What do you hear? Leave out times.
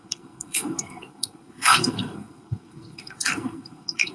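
A kitten eating wet canned cat food with its face in the bowl.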